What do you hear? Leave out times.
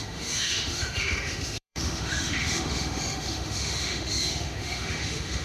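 Many birds squawking and calling over and over, short harsh calls following one another.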